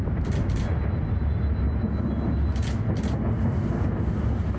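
Aerial fireworks bursting in a dense display: a continuous low rumble of booms, broken by four sharp cracks.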